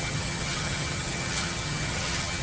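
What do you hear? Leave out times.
A 90 hp outboard motor running steadily at speed as the fishing boat planes, with the rush of wind and water over it.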